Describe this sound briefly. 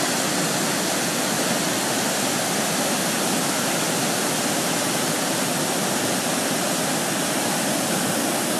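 Waterfall pouring into its pool, a steady rush of falling water.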